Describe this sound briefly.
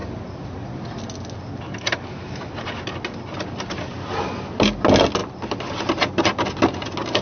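Small metal bolts and washers clicking and clinking against a hard plastic panel as they are fitted by hand.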